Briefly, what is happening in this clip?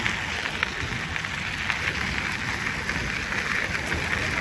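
Steady hiss of a bicycle ride on an outdoor path, with tyre noise and small jolts from bumps in the surface.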